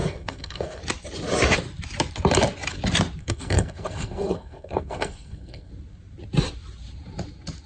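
Glossy baseball trading cards being handled: slid against one another, shuffled and set down on a mat, giving a string of short swishes and light taps, the loudest about two and a half seconds in.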